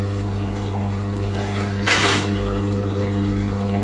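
Small aquarium air pump humming steadily and faintly, with water trickling and bubbling in the tank; a brief soft hiss about two seconds in.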